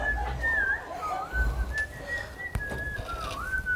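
Someone whistling a slow tune: one clear note held, then dipping down and gliding back up several times. A single sharp click comes near the end.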